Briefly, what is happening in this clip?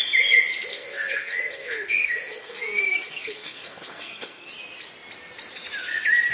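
Dusk chorus of several songbirds singing overlapping, varied warbling phrases.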